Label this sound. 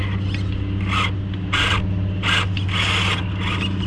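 RC crawler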